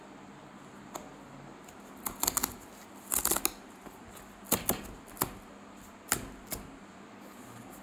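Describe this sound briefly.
Brown cardboard mailer box opened by hand: an irregular string of short, sharp tearing, scraping and crackling sounds as the perforated edge and flaps are pulled open, with rustling as the box inside is handled.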